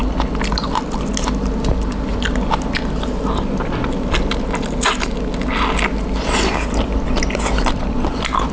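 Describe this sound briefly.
Close-up eating of whole cooked prawns: shells cracking and peeling under the fingers, with biting and chewing.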